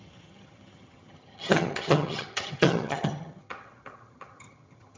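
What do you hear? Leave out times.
Small hinged door of an MDF cabinet being swung and knocked shut against its frame.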